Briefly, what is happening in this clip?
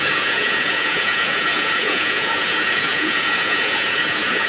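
Small rice mill running steadily as it hulls paddy, a dense hissing rush of grain and husk through the machine with a few steady high tones over it.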